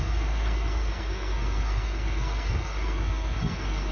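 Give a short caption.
Diesel engine of a wheel loader running steadily, a low rumble, while its lift arm is raised.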